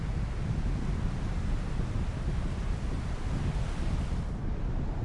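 Ocean surf washing onto a beach, with wind buffeting the microphone. The high hiss of the surf drops away about four and a half seconds in.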